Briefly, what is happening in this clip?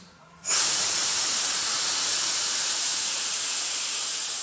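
Compressed air hissing out through the ball valve of a homemade welded fuel tank, releasing the pressure-test air. A small click.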